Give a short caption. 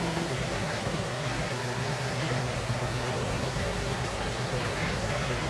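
Low, steady rumble of a freight train receding behind its 2TE10M diesel locomotive.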